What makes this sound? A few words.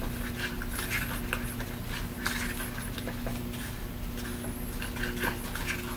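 mixing stick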